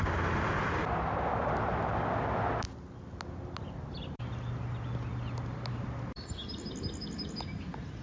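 Outdoor background noise that changes abruptly several times: a steady rushing hiss for the first few seconds, then quieter ambience with a low steady hum. Small birds chirp rapidly near the end.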